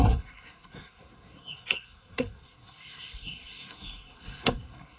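A thump, then a few sharp clicks, from handling the frame of a folding sun lounger as a part is fitted on. Birds chirp faintly in the background.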